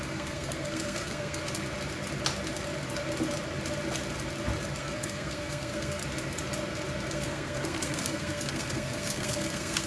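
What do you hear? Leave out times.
Fried rice sizzling in a wok.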